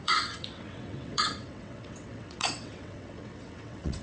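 Metal spoon and fork clinking against dishes three times, a little over a second apart, with a dull low thump near the end.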